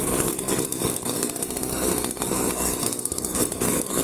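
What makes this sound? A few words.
small engine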